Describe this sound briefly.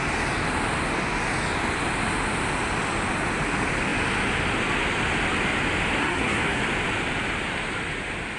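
A fast mountain river rushing over boulders in white-water rapids.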